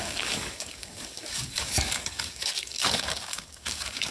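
Dry forest litter rustling and crackling irregularly, with a few sharper snaps along the way.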